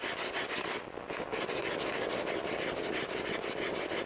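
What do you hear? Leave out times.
Bamboo fire saw: a bamboo piece rubbed rapidly back and forth across a notched bamboo section, a steady dry scraping that goes on with only a couple of brief pauses, the friction that builds heat and dust toward an ember.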